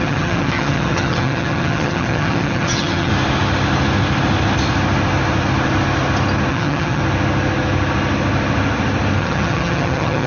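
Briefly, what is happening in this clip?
Steady hum of a running PVC cable extrusion and coiling line, with several held machine tones.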